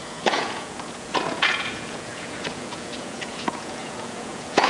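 Tennis ball bounced on a hard court before a serve: a handful of short, sharp knocks at uneven spacing over a low, steady crowd murmur.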